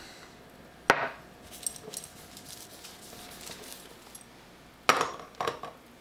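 Small glass set down on a wooden workbench with a sharp knock about a second in, then a few faint light clinks, and two more knocks near the end, as tools are handled while coating paper with platinum-palladium emulsion.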